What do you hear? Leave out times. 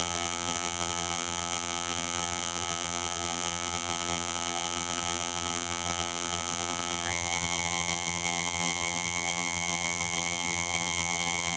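KitchenAid tilt-head stand mixer running, its flat beater turning in a steel bowl of batter, with a steady motor whine.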